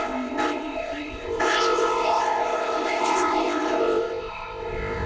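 A Norfolk Southern diesel locomotive sounds its multi-chime air horn, a chord of several steady tones that changes twice and ends about four and a half seconds in. The rumble of the passing locomotive and stack train rises near the end.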